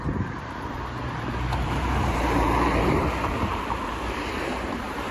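A car passing on the road beside the pavement: its tyre and road noise swells to a peak about two and a half seconds in, then fades, over a low rumble.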